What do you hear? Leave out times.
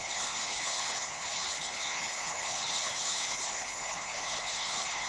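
Steady noise of a bicycle being ridden off-road: tyres running on a rough dirt track, with air rushing past a head-mounted action camera.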